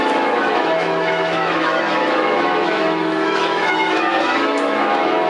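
Hexham Abbey's ring of ten church bells ringing rounds, the bells struck one after another in steady order from the highest to the lowest, over and over, their tones overlapping into a continuous ringing.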